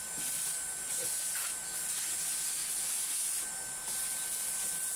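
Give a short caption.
Numatic NBV190NX cordless Henry vacuum running with the crevice tool on the hose: a steady high motor whine under a loud rush of air that surges and dips several times as the nozzle is moved.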